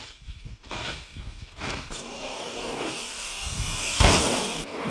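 Mountain bike riding down a dirt trail, with tyre and trail noise and scattered knocks. About four seconds in there is a loud thump as the bike lands a jump.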